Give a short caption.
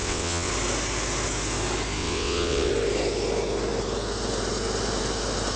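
Wheat threshing machine running steadily under load as sheaves of wheat are fed into it: a constant mechanical hum over a wide rushing noise.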